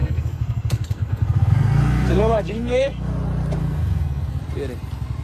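Small scooter/motorcycle engine idling with a fast, even putter, then revving up about one and a half seconds in as it pulls away and easing back about two seconds later. A voice calls out over the engine in the middle.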